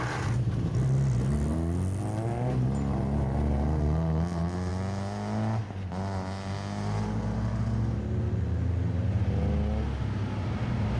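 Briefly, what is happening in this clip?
Rally cars taking a tight hairpin one after another, their engines revving up and dropping back repeatedly as each brakes into the bend and accelerates out, with tyre squeal.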